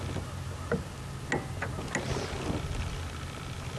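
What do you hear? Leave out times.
Scattered light clicks and knocks from a fishing rod and reel being handled while playing a fish.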